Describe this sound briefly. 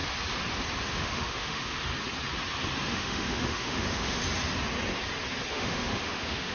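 Rain-wet city street ambience: a steady hiss of wet traffic, with wind rumbling unevenly on the phone's microphone.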